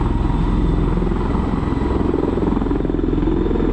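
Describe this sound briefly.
Bell V-280 Valor tiltrotor flying low in helicopter mode, proprotors tilted up: a steady, rapid beat of the rotor blades with thin steady high tones above it.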